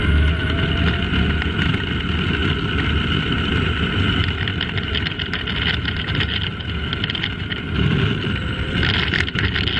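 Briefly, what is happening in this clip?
Electric motor and geartrain of a Tamiya Madcap RC buggy whining as it drives, with heavy rumble from its tyres and chassis on rough tarmac, picked up by a camera clamped to its bumper. The whine rises in pitch several times as the car speeds up.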